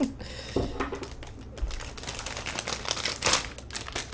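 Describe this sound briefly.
Plastic toy packaging rustling and crinkling as it is handled and opened, with a few sharp clicks scattered through.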